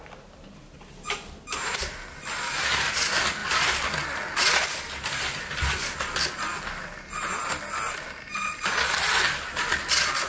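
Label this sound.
RC car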